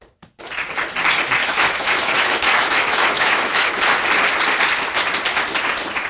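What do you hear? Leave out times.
Audience applauding.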